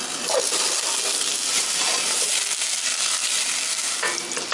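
A block of butter dropped into a hot stainless steel saucepan, sizzling as it melts. The sizzle jumps up about half a second in and then runs steadily.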